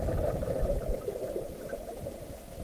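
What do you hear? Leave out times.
Muffled underwater sound heard through a camera housing.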